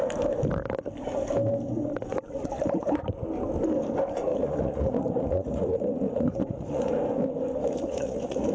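Underwater sound picked up by a submerged camera: muffled churning water and bubbles with scattered crackles, over a steady low hum.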